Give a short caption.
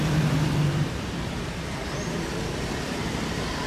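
Jet airliner engines swelling to a loud rumble with a high whine on top.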